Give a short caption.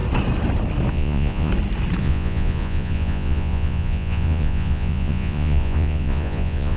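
Wind buffeting a bike-mounted camera's microphone, with a steady deep rumble from tyres rolling over a gravel track. A faint steady high whine runs underneath.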